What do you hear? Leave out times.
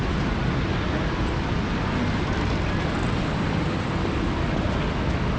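Steady city street noise with a low rumble of passing traffic.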